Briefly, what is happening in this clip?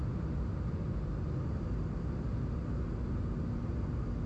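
Steady in-flight cabin noise of an Airbus A320, heard from a seat beside the wing: the engines' low drone and the rush of air, with a faint steady hum.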